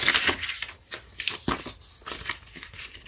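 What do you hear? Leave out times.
Paper pages of a handmade journal rustling and crinkling as they are turned and handled, in several short bursts of rustling with small clicks between them.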